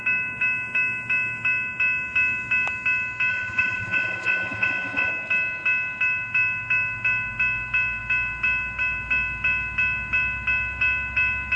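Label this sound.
crossing bell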